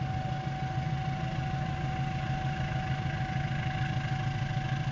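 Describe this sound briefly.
Rumble of a passenger train pulling away down the track, slowly fading, under a steady high whine.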